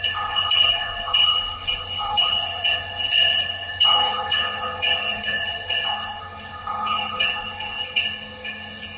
Billy-lès-Chanceaux, France - Bell and bell
In a pasture field, a beautiful blend with cow bell and church bell. The Seine river is flowing quietly at the backyard.
29 July 2017, 19:00